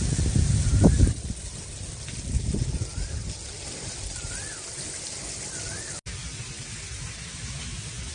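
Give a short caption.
Water from a homemade PVC-pipe rain shower falling in many thin streams and splashing onto the water in a tiled tank, a steady hiss-like patter.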